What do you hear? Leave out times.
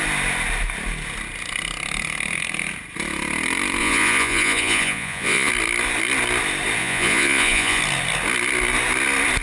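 KTM motocross bike's engine at full race pace, revving up and down over and over, its pitch climbing and dropping as the rider works the throttle and gears around the track, heard from on board the bike.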